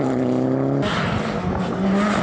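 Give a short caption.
Rally car engines revving hard at full throttle on a gravel stage, several cars in turn, each pitch climbing and dropping sharply at the gear changes.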